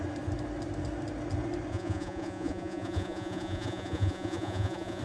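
Metal lathe running under cut, its tool turning down a metal bar and peeling off curled chips: a steady motor and gear hum with a fast, even ticking. A thin high whine joins about halfway through.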